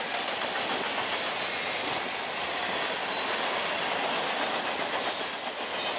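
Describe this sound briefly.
Coal train of hopper cars rolling past close by: a steady loud rumble with wheels clattering over the rails. Short high wheel squeals come now and then.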